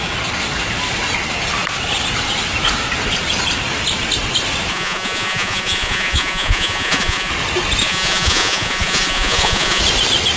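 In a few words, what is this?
bird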